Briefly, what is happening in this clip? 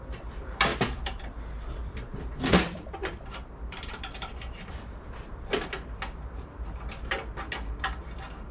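A screwdriver clicking, scraping and knocking against the Sinclair C5's steel frame as a part is pried out.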